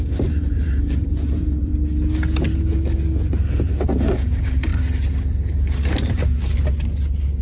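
A truck-cab seatbelt being pulled out and fastened around the door handle: a few sharp clicks and knocks from the belt and its metal latch, the loudest about half a second in, over a steady low hum.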